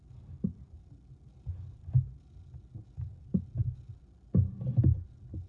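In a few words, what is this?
thumps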